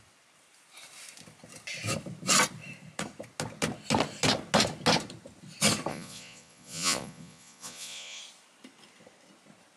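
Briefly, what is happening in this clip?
Metal parts of a restored drill press stand clicking, scraping and rubbing against each other as it is reassembled: the column worked into the collar on the base and the head fitted onto the column.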